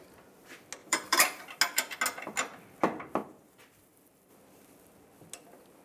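Torque wrench ratcheting on a tow hook's 18 mm bolts as they are tightened to 63 foot-pounds: a quick run of sharp clicks over the first few seconds, then a few single clicks near the end.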